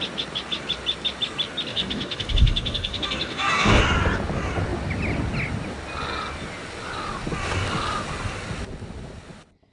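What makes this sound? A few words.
birds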